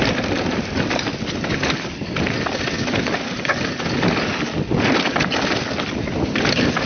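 Mountain bike riding fast down a dirt forest trail: tyre rumble over the ground with frequent knocks and clatters from the bike over bumps, and wind buffeting the bike-mounted microphone.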